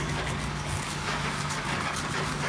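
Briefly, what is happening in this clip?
Knife sawing through a crisp piadina on a plate: faint, irregular crackling and tapping as the blade cuts the toasted crust, over a steady low hum.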